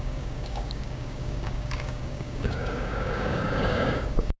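Sparse computer keyboard and mouse clicks. About two and a half seconds in a steady hiss comes in, and the sound cuts off suddenly just before the end.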